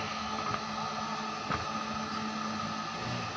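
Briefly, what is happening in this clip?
Hot air gun running steadily with a low hum and a higher whine, heating the glue of a burnt speaker voice coil. A steel blade pries and scrapes at the coil former, giving several sharp clicks.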